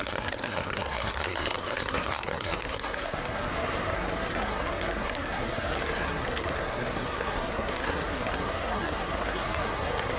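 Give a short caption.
Heavy truck diesel engines running in slow traffic, a steady low rumble, under a constant hiss of rain and tyres on a wet road.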